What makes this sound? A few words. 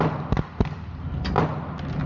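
gunshots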